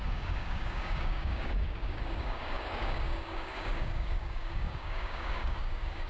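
Jet engines of a taxiing Boeing 747-400 running at low power: a steady rushing hum with a faint steady tone that grows plainer a few seconds in. Heavy wind rumble on the microphone runs underneath.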